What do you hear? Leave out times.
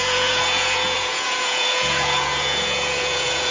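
Revlon One-Step hair dryer brush blowing on its high setting: a steady rush of air with a constant motor whine, as the brush is pulled through the hair.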